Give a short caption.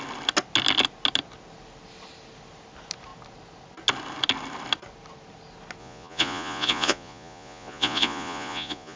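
Close rustling and crackling of a tissue being rubbed and handled, in five short bursts of quick clicks.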